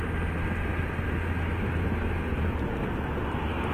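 Motorcycle engine running at a steady cruise, a constant low hum under the rush of wind and road noise.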